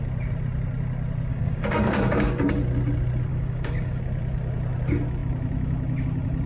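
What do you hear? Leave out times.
Takeuchi TB225 mini excavator's diesel engine idling with a steady low hum.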